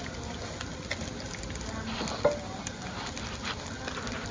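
Fish frying in oil in a pan, sizzling steadily with scattered crackles, while a metal spatula stirs and turns the pieces, giving a sharper clack about halfway through.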